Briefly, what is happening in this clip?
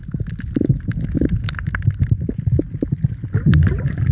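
Muffled underwater noise picked up by a camera held underwater: a low, uneven rumble of moving water with many irregular small clicks and knocks.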